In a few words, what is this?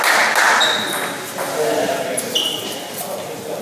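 table tennis ball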